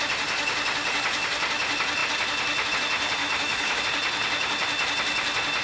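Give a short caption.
Workshop machinery running steadily: a loud, fast, even clatter with a constant high whine.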